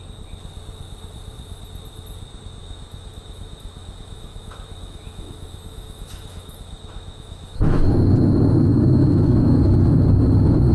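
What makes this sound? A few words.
propane burner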